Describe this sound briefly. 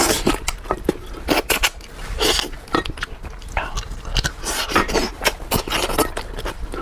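Close-miked eating of stewed fish head: a man chewing and smacking his lips while sucking meat off the bones, a dense, irregular run of short clicks and smacks.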